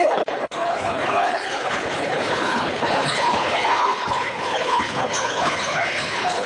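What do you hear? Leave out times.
Basketball game in a large gym: a ball dribbling on the hardwood court over steady crowd chatter and voices from the stands, echoing in the hall.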